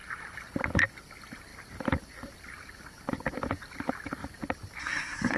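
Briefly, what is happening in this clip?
Feet wading through a shallow, pebbly stream: water splashing and sloshing in irregular steps, with sharp clicks and knocks scattered through.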